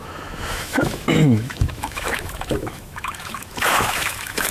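Water splashing as a hooked northern pike thrashes beside the boat and is scooped out in a landing net, the loudest splash about three and a half seconds in. A man makes short wordless vocal sounds about half a second in.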